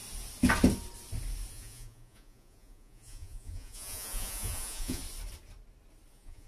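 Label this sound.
spray can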